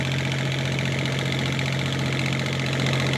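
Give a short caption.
A boat engine running steadily at a constant low, even pitch.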